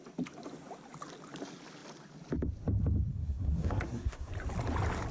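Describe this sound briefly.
Paddling a kayak on a lake: water splashing and lapping at the paddle and hull.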